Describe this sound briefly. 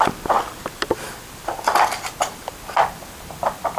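Plastic dog puzzle feeder clicking and clattering as a Cavalier King Charles Spaniel noses at it, knocking its plastic bone pegs and sliding covers about in search of hidden treats.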